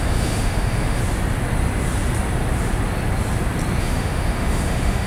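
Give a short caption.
Steady background noise, an even hiss over a low rumble.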